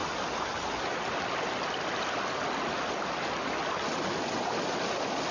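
Shallow mountain stream rushing and splashing over rocks, a steady rush of water that grows a little louder and hissier about four seconds in.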